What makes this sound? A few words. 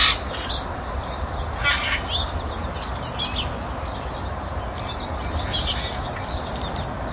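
songbird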